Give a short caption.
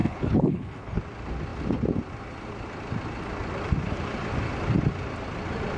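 Street ambience: a steady low rumble with indistinct voices talking at a distance, too faint to make out words.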